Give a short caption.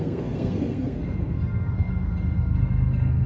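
Freight cars of a passing train rolling and clattering over the rails.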